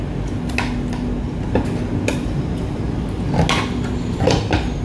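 Scattered sharp clicks and taps from eating steamed mud crab: a spoon tapping against a plate and crab shell being pulled apart by hand. The loudest click comes about four and a half seconds in.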